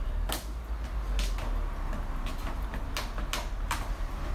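A cloth wiping a car windshield by hand makes short swishes on the glass, about six strokes at an uneven pace. A steady low hum runs underneath.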